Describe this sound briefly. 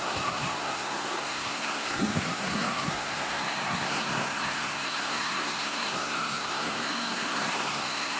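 Electric fan running steadily, a constant whooshing noise with a faint hum.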